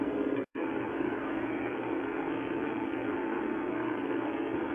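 Steady low hum with an even hiss, the background noise of a home-video recording. It cuts out completely for an instant under a second in.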